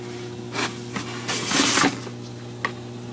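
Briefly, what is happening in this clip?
Steady electrical hum from running aquarium equipment, with scattered rubbing and knocking noises on top.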